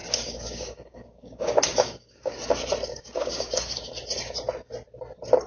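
Insulated electrical wire being handled and dragged over a tabletop: irregular scratchy rustles and scrapes as the stripped copper ends are moved about, with a few sharper clicks.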